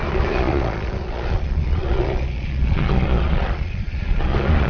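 Wind buffeting the microphone during a bicycle ride, with the tyres rolling on an asphalt pump track, a steady rushing noise with a low rumble that swells and eases slightly.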